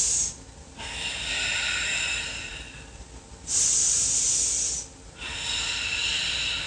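A woman breathing deeply and audibly through a held yoga pose: two full breaths, each a short, sharp hissing breath of about a second followed by a longer, softer one.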